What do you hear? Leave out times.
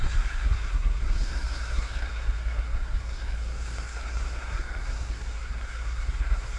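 Wind buffeting the microphone over the steady drone of twin Suzuki outboard motors pushing the boat along, with water rushing in the wake.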